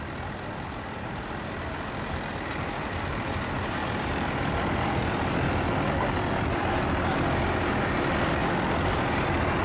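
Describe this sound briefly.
Two-stroke outboard boat motor running at low speed, growing steadily louder as the boat draws closer.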